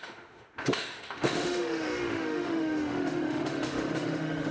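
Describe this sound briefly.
A 1979 Yamaha IT400's single-cylinder two-stroke engine being started. Several clunks and short bursts come first.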